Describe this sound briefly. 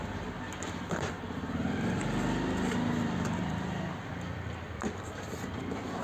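Cardboard box being opened by hand, its packing tape slit with a pen-like tool and the flaps handled.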